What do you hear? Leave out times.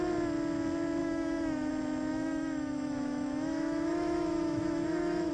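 FPV quadcopter's brushless motors and propellers whining steadily as it flies, the pitch drifting up and down with the throttle.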